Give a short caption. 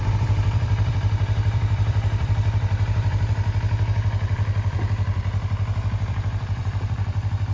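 Yamaha YZF-R25 (2020) 249 cc parallel-twin engine idling steadily through an aftermarket muffler.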